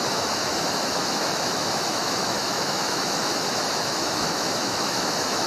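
Steady rush of flowing canyon water, an even hiss that does not change.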